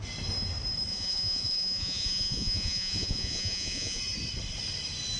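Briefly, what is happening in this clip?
Empty autorack freight cars rolling slowly past, with a steady rumble of wheels on rail.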